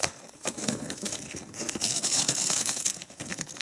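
Knife blade slicing through the packing tape and cardboard of a heavily taped parcel, a crackling, tearing sound with many small clicks and crinkles.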